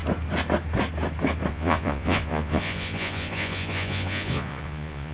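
Electric air pump inflating a flocked air mattress: a steady low hum with a quick, regular rubbing, about five strokes a second. About three-quarters of the way through the rubbing stops and the hum shifts slightly higher.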